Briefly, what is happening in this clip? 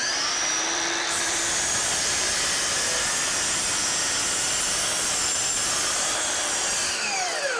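DeWalt DCS781 60V 12-inch sliding miter saw making two cuts.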